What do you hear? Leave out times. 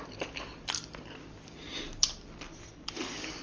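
A person biting and chewing crispy fried chicken, with irregular crunches of the breaded coating and chewing between them.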